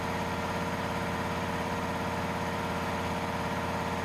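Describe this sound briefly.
Walter GK 880-5.5/500 P piston air compressor, an electric motor driving the pump, running steadily and without a break as it pumps its 500-litre tank up to pressure.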